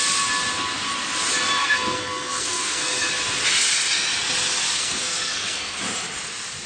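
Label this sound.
steam locomotive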